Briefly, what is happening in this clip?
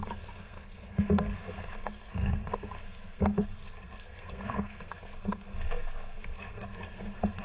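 Kayak paddling: the paddle blades dipping and pulling through the water in a steady rhythm.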